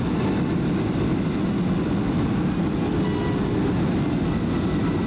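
Boeing 737-400's CFM56 engines and rushing air heard inside the cabin on final approach: a loud, steady low rumble.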